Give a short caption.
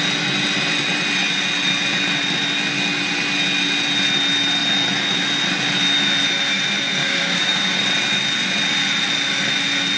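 Small food processor chopping a thick nut-and-banana mixture. After some light clicks and two short pulses.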